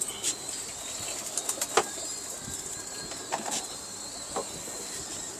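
Pigeons moving about, with a few sharp taps and wing flutters. The loudest tap comes about two seconds in.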